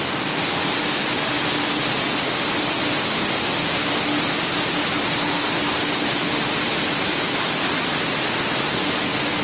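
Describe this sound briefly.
Steady rushing and splashing of water pouring out of water-slide exits and spray features into a shallow play pool, with a faint steady hum underneath.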